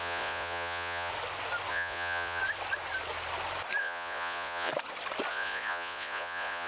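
Creek water running steadily, with a bird repeating short whistled chirps every second or so. A few sharp clicks and splashes come in the second half.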